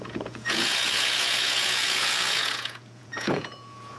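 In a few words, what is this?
cordless ratchet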